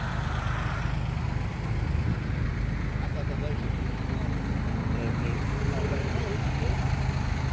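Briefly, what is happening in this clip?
Station wagon's engine running at low speed, pulling a loaded car trailer close by. It is a low, steady hum that grows louder.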